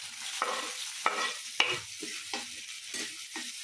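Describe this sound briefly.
Food frying and sizzling in a pan while a spatula stirs and scrapes it in repeated strokes.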